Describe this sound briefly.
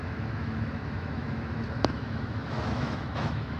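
Steady low rumble of running machinery.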